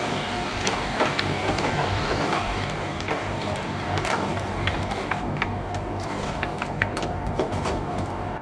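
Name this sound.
vegetable peeler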